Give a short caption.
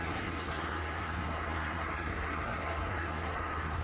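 Heavy engine idling steadily, a constant low hum.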